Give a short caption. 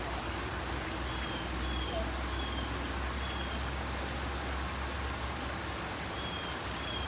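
Steady rain falling.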